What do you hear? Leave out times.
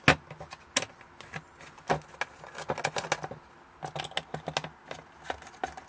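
Small screwdriver backing out the case screws of a red plastic diagnostic-interface housing. Irregular clicks, ticks and scrapes come from the driver tip, the screws and the plastic case being handled.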